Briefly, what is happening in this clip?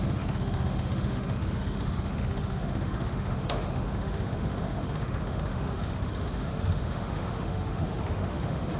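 A boat engine running steadily, with a fast, even knocking beat low in pitch.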